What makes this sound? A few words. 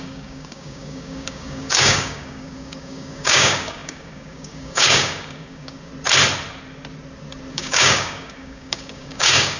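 rifle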